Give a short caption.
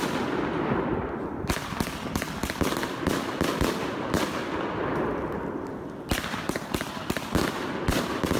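A 500-gram multi-shot firework cake firing in rapid succession.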